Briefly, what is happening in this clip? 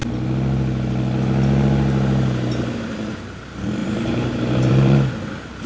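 Land Rover Discovery TD5's five-cylinder turbodiesel revving in repeated rising and falling surges as the truck pushes through deep mud.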